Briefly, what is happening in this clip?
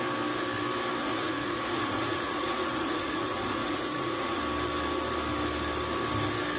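Kärcher K 3.30 electric pressure washer running steadily with a high, even motor whine, its water jet hissing against a car's body as the dusty car is pre-rinsed.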